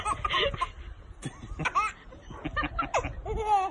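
A baby laughing in short bursts.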